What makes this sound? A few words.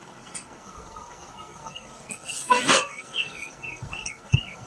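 iron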